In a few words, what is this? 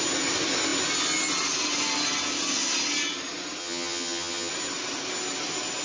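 table saw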